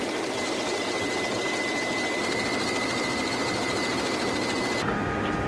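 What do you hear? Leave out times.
Steady rushing machine-like noise with a constant thin high whistle.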